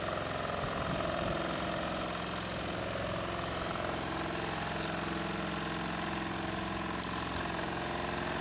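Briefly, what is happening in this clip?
A motor running steadily with a low hum, its pitch shifting slightly now and then.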